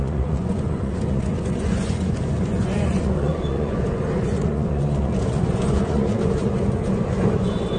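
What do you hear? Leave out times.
Steady low rumble of roadside traffic, with voices in the background.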